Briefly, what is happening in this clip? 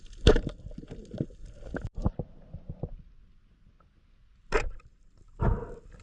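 Water gurgling and sloshing, with irregular muffled knocks and swells.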